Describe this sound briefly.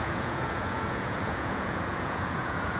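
Street traffic: cars driving past.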